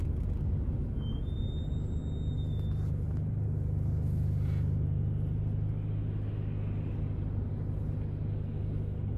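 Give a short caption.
Steady low rumble of a car heard from inside its cabin: engine and road noise.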